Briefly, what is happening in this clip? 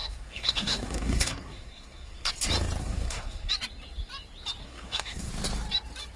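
Small finches in an aviary chirping, with short high calls scattered irregularly throughout. A low rumble comes and goes underneath.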